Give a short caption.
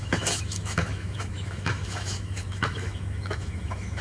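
Basketball dribbled on a concrete court.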